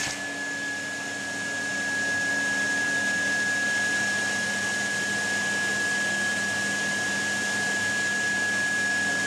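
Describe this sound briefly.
Numatic tub vacuum cleaner running steadily: a constant motor whine over the rush of air through the hose.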